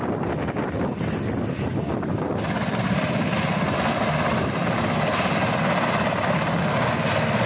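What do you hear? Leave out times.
Black Hawk military helicopter running loud and steady close by, its twin turbine engines and rotors turning as it sits on the ground.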